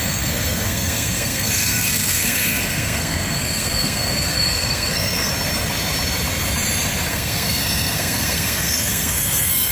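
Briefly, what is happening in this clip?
Freight cars of a long mixed freight train rolling steadily past: a continuous heavy rumble of steel wheels on rail.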